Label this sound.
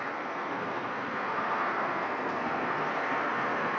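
traffic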